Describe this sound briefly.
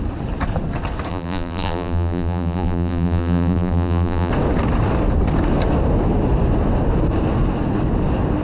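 Wind rushing over the microphone of a mountain bike's on-board camera.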